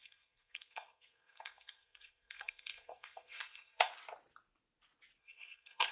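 A kitten suckling at a small nursing bottle of milk: faint, irregular wet smacking clicks, with a few louder clicks about three and a half seconds in and again near the end.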